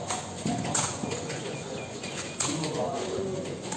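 Sepak takraw ball being kicked: a few sharp, separate knocks as it is struck, with people's voices in the background.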